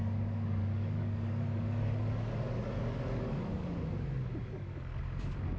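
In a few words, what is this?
diesel engine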